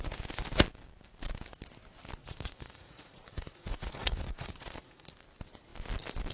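Microphone handling noise: rustling and crackling of cloth against the microphone, with scattered knocks and clicks, the loudest about half a second in, as the microphone is passed on and fitted.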